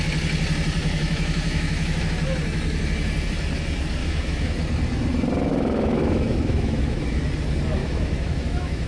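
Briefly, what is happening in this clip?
Steady low hum of parked city buses running at the kerb.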